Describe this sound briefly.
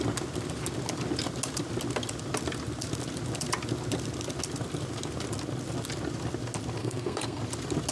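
Typing on a laptop keyboard: quick, irregular key clicks in continuous runs, over a steady low background hum.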